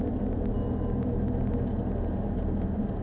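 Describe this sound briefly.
Steady low rumble of a Mitsubishi Delica D:5 minivan driving along at road speed, engine and tyre noise heard from inside the cabin.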